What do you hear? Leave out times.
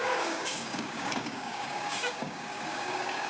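New Way Mammoth front-loader garbage truck working its hydraulic lift arms to dump a wheeled recycling container over the cab and lower it back down: steady engine and hydraulic noise with hiss, broken by repeated sharp clanks of the container and arms.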